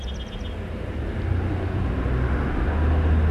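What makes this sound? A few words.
vehicle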